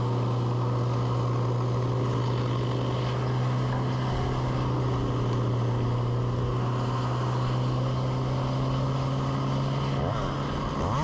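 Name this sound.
engine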